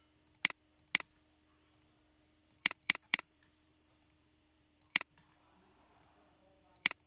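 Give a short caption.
Computer mouse clicking.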